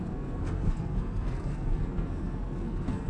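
Steady low rumble of engine and road noise inside the cabin of a moving work van.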